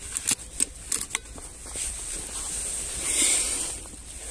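A quick, irregular run of about seven sharp clicks and taps in the first second and a half, then a brief soft hiss about three seconds in: handling noise from the scoped rifle and the camera on its eyepiece as the aim is moved.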